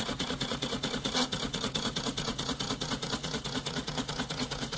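Homemade dot-matrix printer built from CD drive parts printing: rapid, even ticking, about eight a second, as the pen mechanism made from a CD drive's tray-opening motor taps the pen down dot by dot while the stepper-motor sleds step the paper and pen along.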